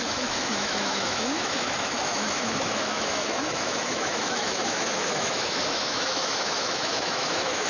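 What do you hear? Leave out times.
Water rushing and splashing over a small waterfall, a steady rush that grows slowly louder.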